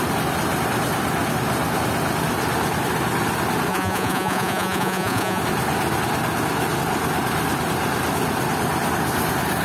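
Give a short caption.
Mobile rice mill running steadily: the diesel engine that drives it and the hulling and polishing machinery give one loud, even running noise.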